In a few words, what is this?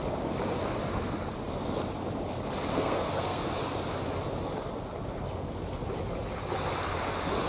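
wind and water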